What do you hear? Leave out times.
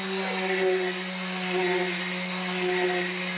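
Small corded electric palm sander running against the bus roof, sanding the old paint back. It gives a steady motor hum over a grinding hiss that wavers slightly as the sander is pressed and moved.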